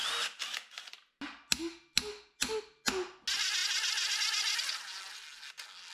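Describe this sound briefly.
Cordless power driver running in short trigger bursts that rise in pitch.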